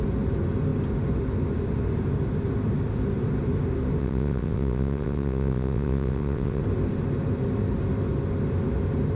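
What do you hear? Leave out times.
Steady low cabin drone of an Airbus A220 in flight: the noise of its Pratt & Whitney geared turbofan engines and the airflow, with a faint steady tone running through it.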